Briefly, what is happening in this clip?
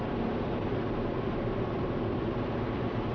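Several Clyde/EMD diesel-electric locomotives heading a grain train, their engines running with a steady many-toned drone that grows louder as the train approaches.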